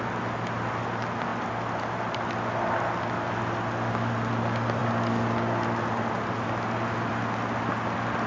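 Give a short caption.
Double-stack intermodal freight train rolling slowly along the track.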